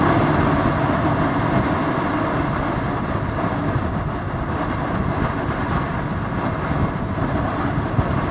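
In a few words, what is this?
motorcycle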